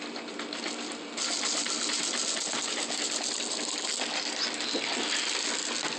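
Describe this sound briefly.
Plastic bottle of Skittles in liquor being shaken, the candies rattling in the liquid as a dense patter of small clicks.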